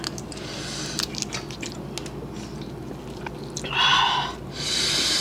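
Close-up eating sounds of boiled crawfish: wet chewing and small clicks and cracks of shell, then a loud slurp about four seconds in and a hissy sucking sound near the end.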